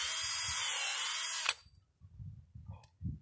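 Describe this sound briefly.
Cordless drill boring a tap hole into a maple trunk for sap collection.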